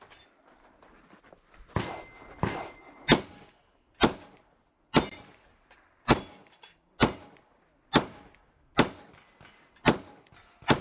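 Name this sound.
pistol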